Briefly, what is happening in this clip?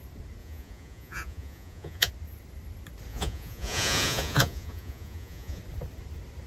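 Scattered sharp, faint clicks from buttons being pressed on a portable power station and handled.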